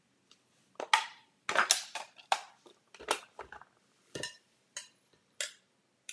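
A plastic food processor bowl knocking and clattering as it is lifted off its base and tipped, with a spoon scraping and tapping as ground salmon mixture is emptied into a large glass bowl. About a dozen sharp knocks and short scrapes, irregularly spaced.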